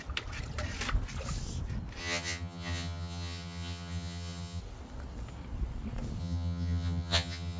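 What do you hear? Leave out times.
A drain plunger on rods being pushed and pulled in a manhole chamber full of standing sewage water, sloshing and splashing the water, with scattered clicks and knocks. The drain downstream is blocked, so the chamber has filled up.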